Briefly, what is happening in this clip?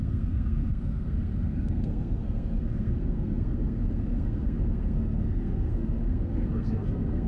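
Steady low roar of jet engines and rushing air inside an airliner cabin, with a steady hum underneath, as the plane climbs out of the cloud.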